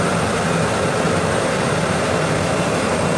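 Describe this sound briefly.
J16-B jet engine on a go-kart running with its afterburner lit.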